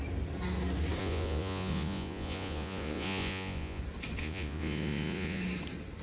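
Freight train rolling past: a steady low rumble of wheels on rail, with an on-and-off low hum over it.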